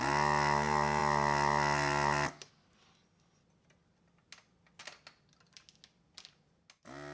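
Hakko FR-301 desoldering gun's built-in vacuum pump running with a steady buzzing hum for about two seconds as it sucks the solder off a joint. A few light clicks follow, then the pump hums again, more quietly, near the end.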